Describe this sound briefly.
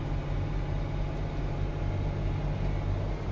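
Semi truck's diesel engine running, heard from inside the cab, its pitch shifting a few times as the truck moves and slows.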